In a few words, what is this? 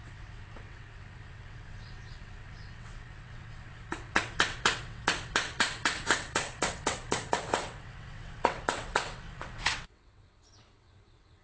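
hammer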